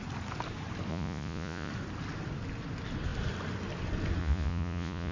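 Steady low rushing background noise, with a few faint clicks.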